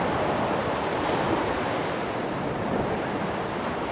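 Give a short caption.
Sea waves breaking and washing up a beach, in slow surges that rise and fall.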